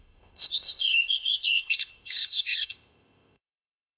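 Redwing singing: a few clear whistled notes that glide downward in pitch, then a short scratchy twitter, cut off about three and a half seconds in. The background noise is largely stripped out by noise reduction.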